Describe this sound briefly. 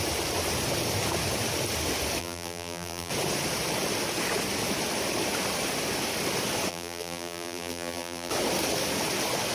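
Water rushing steadily through a breach in a beaver dam made mostly of peat, the pond behind it draining fast.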